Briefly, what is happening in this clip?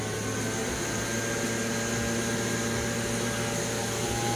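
Steady mechanical drone of a motor or engine running at a constant speed.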